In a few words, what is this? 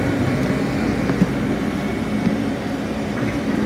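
room tone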